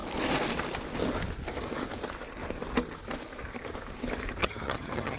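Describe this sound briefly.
Mountain bike being ridden along a trail: tyres rolling and rattling over the ground, with wind rumbling on the microphone.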